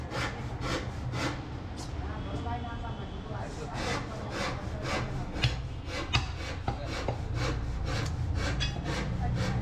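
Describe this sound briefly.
A butcher's cleaver chopping goat meat on a wooden log block.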